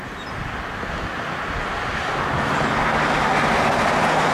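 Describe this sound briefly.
Street traffic at an intersection.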